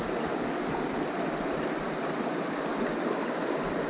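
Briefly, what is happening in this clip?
Shallow creek water running over rocks: a steady rushing with no breaks.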